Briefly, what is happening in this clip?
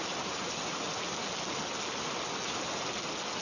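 Steady rain, an even hiss of drops with a few faint individual ticks and no thunder.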